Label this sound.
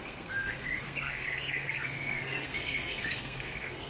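birds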